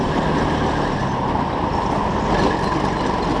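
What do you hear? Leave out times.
Go-kart running at speed around an indoor track, heard from the onboard microphone: a steady motor sound and rushing noise that changes little from corner to corner.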